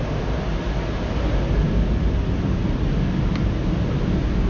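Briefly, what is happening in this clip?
Bicycle rolling over a concrete garage floor: a steady low rumble of tyres mixed with wind buffeting the microphone.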